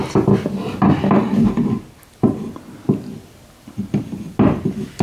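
Solid cherry stool parts knocking and scraping against each other and the wooden floor as they are handled and fitted together: a string of short wooden knocks, the sharpest about four and a half seconds in.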